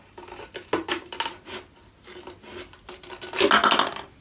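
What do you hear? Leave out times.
Scissors cutting into a clear plastic drink bottle, the thin plastic crackling and snipping in irregular clicks.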